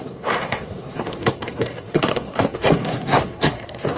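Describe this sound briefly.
Cardboard toy box and its packaging being handled and opened by hand: irregular clicks, taps and rustles.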